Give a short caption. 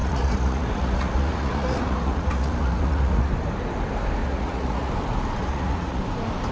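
Steady city road-traffic noise from a busy multi-lane street, heard from a bicycle moving along the pavement beside it, with a strong low rumble throughout.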